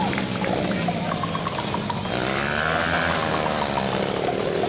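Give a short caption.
Several 125cc speedway motorcycles running on a dirt track, their engines revving up and down.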